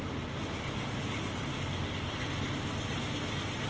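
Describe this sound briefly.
Diesel locomotives of a CSX-powered freight train working hard up a grade, their engines droning steadily and growing louder as the train approaches.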